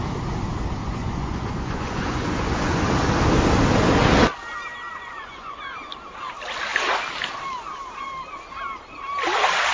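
Ocean surf washing steadily. About four and a half seconds in, it cuts abruptly to a quieter recording of waves breaking twice under a flock of birds calling in many short chirps.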